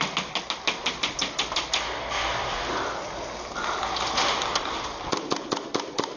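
Airsoft guns firing indoors in quick runs of sharp cracks, about six shots a second. A run of shots is followed by a stretch of steady noise of about three seconds, then a second run of shots.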